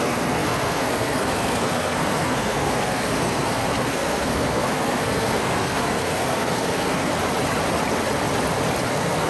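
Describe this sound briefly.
Shallow creek water flowing, a steady, even sound that holds constant throughout.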